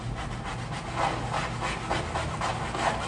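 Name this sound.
paintbrush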